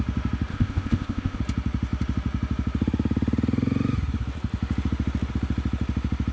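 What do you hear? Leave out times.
Single-cylinder engine of a Honda CRF250 Rally dual-sport motorcycle running at low revs, its firing pulses steady.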